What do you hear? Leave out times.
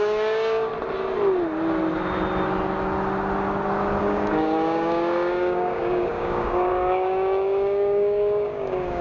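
Ferrari 360 Challenge Stradale's V8 accelerating hard through the gears, the engine note rising and dropping back with each upshift, again and again.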